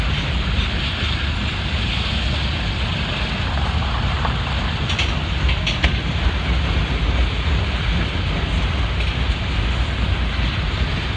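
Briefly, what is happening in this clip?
Freight cars of a long mixed freight train rolling past: a steady rumble of steel wheels on rail.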